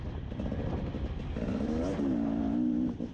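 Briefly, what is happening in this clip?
Off-road dirt bike engine revving up and down as it is ridden, its pitch rising and falling again and again through the gears, with wind buffeting the microphone.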